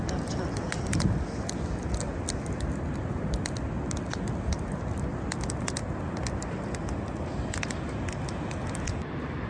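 Steady rush of wind and surf on an open beach, with scattered sharp clicks throughout.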